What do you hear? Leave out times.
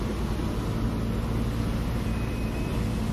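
Steady road noise from a car driving on wet city streets: engine drone and tyre hiss with passing traffic. The sound is broken by three brief, sudden dropouts.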